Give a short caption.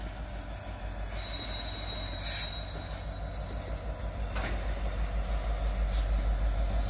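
Norfolk Southern freight train passing.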